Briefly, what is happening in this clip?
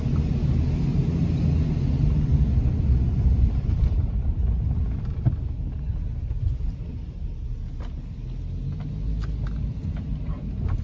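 Car engine and tyre noise heard from inside the cabin while driving.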